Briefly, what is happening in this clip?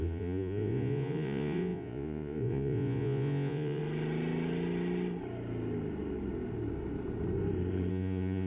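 Toyota 1HD-FTE 4.2-litre turbo-diesel straight-six in a 100 Series Land Cruiser, running through a straight-through 3-inch exhaust with no mufflers. It pulls through the gears.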